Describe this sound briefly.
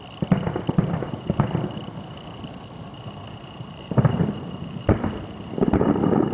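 Distant fireworks show: single booms of aerial shells.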